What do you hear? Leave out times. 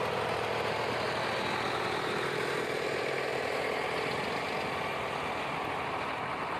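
Old farm tractor engines running as a line of vintage tractors drives past.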